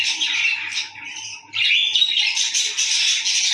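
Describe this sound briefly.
Budgerigars chattering and warbling in long runs of fast, high chirps and squawks, with a couple of short pauses. A faint steady hum runs underneath.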